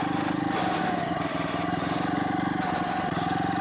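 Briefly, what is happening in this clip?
Small pit bike engine being ridden, revving up and down repeatedly as the throttle is opened and closed.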